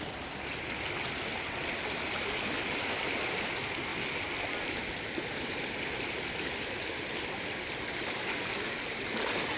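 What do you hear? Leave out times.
Steady rush of a river in flood, swollen brown water running fast and high.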